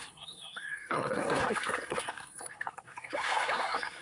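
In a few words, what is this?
water splashing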